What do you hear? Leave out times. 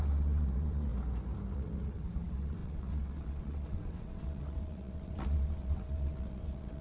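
Airliner cabin rumble during the landing rollout.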